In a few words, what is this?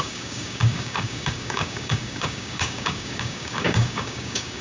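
stamping supplies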